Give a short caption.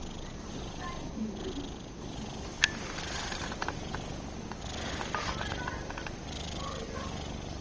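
Long-haired domestic cat purring steadily while being stroked, the purr rising and falling softly with each breath.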